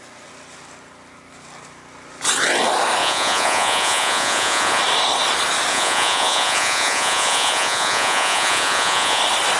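Steam weeder wand spraying near-boiling water at about 400 PSI onto weeds: a loud steady hiss that starts suddenly about two and a half seconds in, over a low steady hum.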